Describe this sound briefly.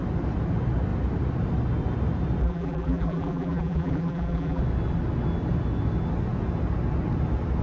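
Steady airflow and air-conditioning noise on an airliner flight deck during the approach, a constant low rush with no change.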